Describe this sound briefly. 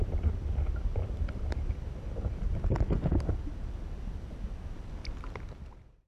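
Muffled low rumble and gurgle of water heard through a submerged action camera's waterproof housing.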